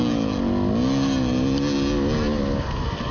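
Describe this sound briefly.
Off-road motorcycle engine revving hard, its pitch climbing and dropping again and again as the rider accelerates and backs off through a trail section.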